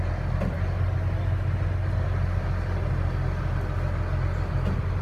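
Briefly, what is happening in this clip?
Engine of a boom-equipped bucket truck running steadily: a low, even rumble that holds throughout.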